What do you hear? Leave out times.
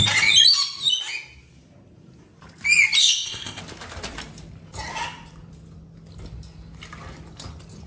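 Wet red-collared lorikeet flapping and shaking its wings at its bath, in about six short loud bursts.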